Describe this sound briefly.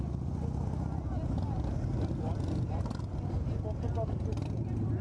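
Motorcycle engines running with a steady low rumble, with people talking nearby.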